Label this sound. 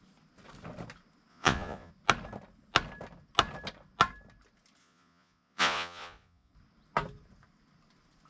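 chopping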